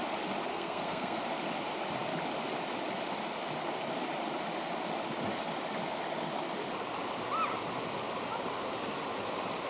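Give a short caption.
Shallow mountain stream running steadily over rocks and riffles.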